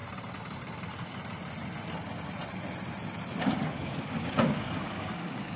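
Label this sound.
tractor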